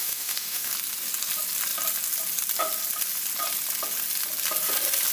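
Sliced onions sizzling steadily in hot oil in a frying pan, being lightly browned, with the scrape and tap of a plastic slotted spatula stirring them several times.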